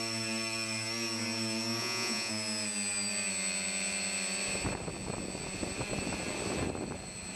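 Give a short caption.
Electric motors and propellers of a small radio-controlled aircraft carrying the camera in flight: a steady whine whose pitch rises and falls with the throttle.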